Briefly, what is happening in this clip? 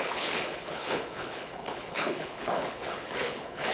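A cardboard shipping box being opened and its packaging handled: irregular rustling and scraping of cardboard and paper, with a few short, sharp scrapes.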